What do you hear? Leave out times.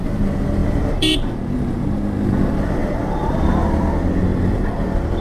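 Yamaha sport motorcycle engine running at town-street speed, heard from the rider's position.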